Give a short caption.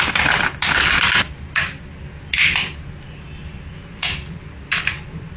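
Intermittent kitchen prep handling sounds: a cleaver scraping chopped garlic across a wooden chopping board into a stainless-steel bowl, and dried spices such as bay leaves being dropped in. These come as scattered sharp clicks and taps with longer rustling stretches.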